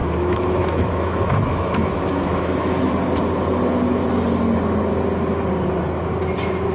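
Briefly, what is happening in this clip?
Diesel engine of a tracked log loader running steadily as it swings and lifts logs onto a logging truck.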